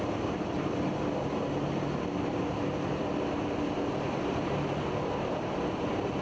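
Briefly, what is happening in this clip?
The Il-14's left engine, a Shvetsov ASh-82T radial, running steadily during a ground run-up, heard from inside the cockpit as a loud, even drone.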